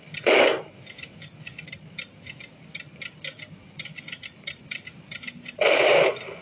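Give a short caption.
Morse telegraph apparatus clicking in quick, irregular runs of ticks.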